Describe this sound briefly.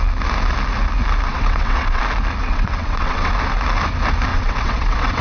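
Inside a car driving through a torrential downpour.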